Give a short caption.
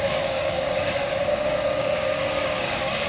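Electric motor of a motorized fire tornado rig running at a steady speed with an even whine. Under it is the rushing noise of the spinning flame vortex.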